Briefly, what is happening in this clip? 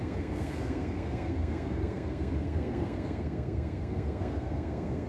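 New York City Subway train pulling out of an underground station. The cars rumble and clatter steadily along the rails as they pass.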